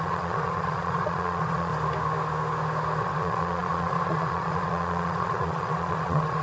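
Boat engine running steadily: an even, unchanging drone.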